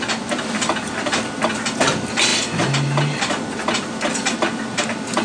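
Light ticking of clockwork running in the workshop, a steady stream of small clicks, over the faint rub of a cloth wiping oil off a clock mainspring. A brief low hum comes about two and a half seconds in.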